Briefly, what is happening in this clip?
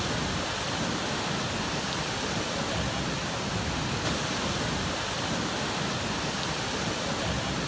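Steady outdoor rushing noise of wind and churning water, with a low rumble that rises and falls throughout.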